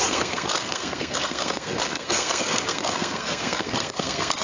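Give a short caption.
Many firecrackers and aerial fireworks going off all around at once: a dense, unbroken crackle of overlapping pops and bangs.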